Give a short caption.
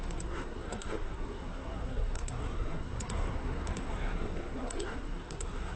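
Computer mouse button clicking on the keys of an on-screen calculator emulator.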